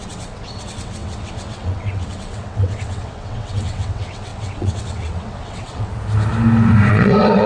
Bratislavská zoologická záhrada, Bratislava-Karlova Ves, Slowakei - Dinosaurus Park in Bratislava zoo
They are alive! In the Bratislava zoo, a set up of about 25 different dinosaurus ... they wave tails, blink eyes, breathe and above all, they make most interesting noises. Did the sound engineer dream badly because his wife snores (or vice versa), the heating wasn't repaired, the loo's blocked? I was impressed :) Recorded with a Zoom H4n
13 October, ~15:00